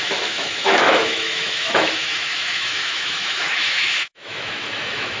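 Sliced gourd and potato frying in oil in a steel kadai, a steady sizzle, with a metal clank of the spatula against the pan about a second in and a lighter click a second later. The sizzle cuts off abruptly just after four seconds, leaving a quieter steady hiss.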